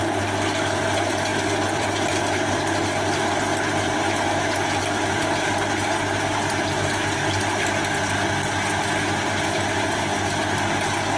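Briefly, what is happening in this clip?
Beko WTB741R2A front-loading washing machine on its Daily Quick cycle, its drum turning a full load of clothes with water sloshing over a steady motor hum.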